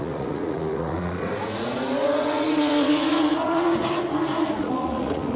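Rear-wheel-drive competition car's engine revving hard under acceleration, rising in pitch and loudness to a peak about halfway, then dropping in pitch as it falls away.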